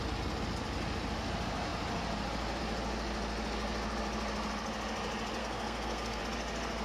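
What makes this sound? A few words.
diesel engine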